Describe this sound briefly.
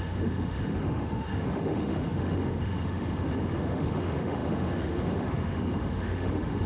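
BNSF diesel-electric freight locomotives passing close by with their engines running, under a steady low rumble.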